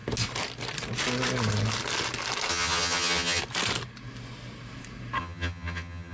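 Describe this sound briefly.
Two sharp clicks.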